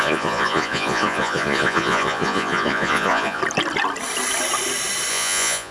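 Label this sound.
scuba regulator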